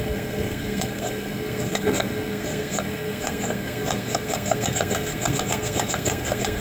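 Light metallic clicks as an Edelbrock Quadrajet's power piston and metering rod hanger is worked up and down in its bore by a finger: a few scattered clicks at first, then about four or five a second from about four seconds in.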